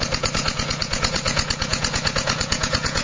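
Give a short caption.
Small engine driving an irrigation water pump, running steadily with an even, fast firing beat, with water rushing from the pump outlet.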